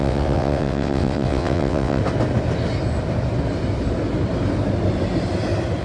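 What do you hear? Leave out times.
Fast CSX double-stack intermodal freight train passing close by: steel wheels rumbling and clattering clickety-clack over the rail joints, swelling louder a few times as the car trucks roll past.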